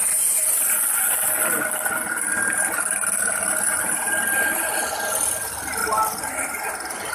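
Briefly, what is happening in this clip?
Electric coffee grinding machine running while coffee beans are fed into its steel hopper: a steady mechanical grinding and rattling of beans being crushed. It grows louder in several stretches as more beans go in.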